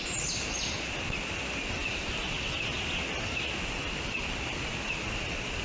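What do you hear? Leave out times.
Small forest birds singing in short, high chirping phrases over a steady hiss.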